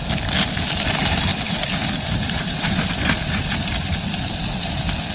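Portable butane gas stove burning under a pot of noodles: a steady rushing hiss, with an irregular low rumble of wind on the microphone and a few light crinkles from the noodle packet.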